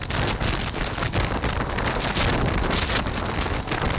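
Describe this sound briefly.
Kite buggy rolling fast over shingle: heavy wind buffeting the microphone over a constant crunching rattle of the wheels and frame on the stones.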